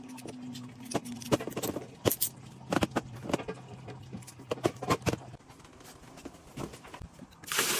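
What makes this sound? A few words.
pouring water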